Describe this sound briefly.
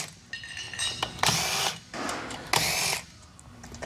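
Cordless power driver spinning out loose rocker box bolts in three short whirring bursts.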